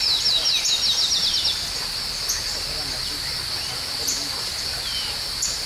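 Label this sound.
birds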